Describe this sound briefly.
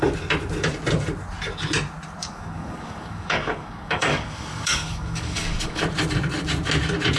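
Phillips screwdriver working screws out of a seat-belt bracket on a car's door pillar: irregular small metallic clicks and scraping of the tool in the screw heads.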